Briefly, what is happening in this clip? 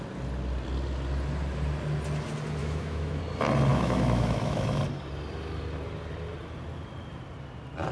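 Heavy semi-truck diesel engines running and pulling under load, their pitch rising and falling.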